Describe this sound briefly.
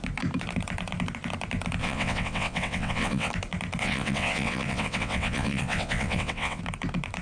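Fast, continuous typing on an Angry Miao Cyberboard Terminal mechanical keyboard fitted with Aqua King linear switches and a three-layer tape mod.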